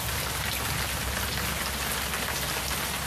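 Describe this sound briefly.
Steady rain falling: an even hiss with scattered louder drop taps.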